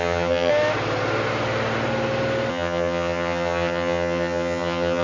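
John Deere diesel tractor engine running steadily under load as it pulls a cultivator through hard soil. From about half a second in, a long steady tone is held over the engine.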